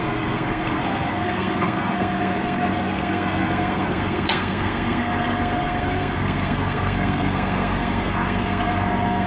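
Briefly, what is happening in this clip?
Steady electrical hum of running workshop machinery. There is a single sharp click late on.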